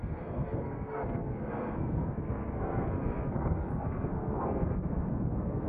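Jet engines of a McDonnell Douglas MD-88 airliner (rear-mounted Pratt & Whitney JT8D turbofans) running at take-off power, heard from a distance as a steady, loud, rough rumble.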